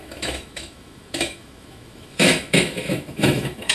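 Clicks and knocks of metal parts being handled on a small engine: a few light clicks, then a quick run of sharper knocks about two and a half seconds in.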